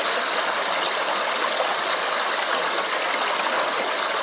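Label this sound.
stream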